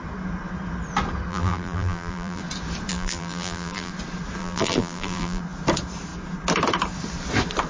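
Scattered small metallic clicks and clinks of hand tools being handled: a socket being swapped on a screwdriver-style driver and fitted to a bolt, coming thicker in the second half.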